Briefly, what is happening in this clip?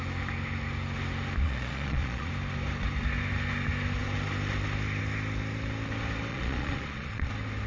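Motorcycle engine running on the move.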